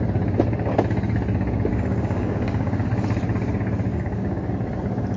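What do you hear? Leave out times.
Steady low hum of a boat engine running.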